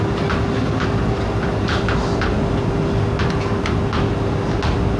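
Chalk on a chalkboard while characters are being written: irregular short taps and scrapes, several a second at times, over a faint steady hum.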